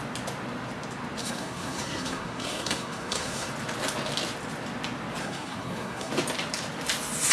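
Wrapping paper rustling and crackling as it is cut and peeled off a cardboard box, in short scattered crinkles that grow denser and louder near the end.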